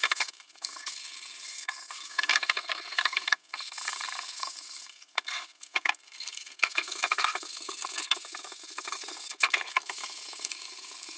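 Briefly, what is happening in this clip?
Sandpaper rubbing across pine by hand: an irregular run of scratchy sanding strokes with short pauses between them, as the tray is sanded all over before finishing.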